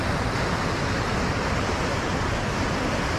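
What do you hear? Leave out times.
Mountain stream rushing and splashing down small rocky cascades, a steady loud rushing.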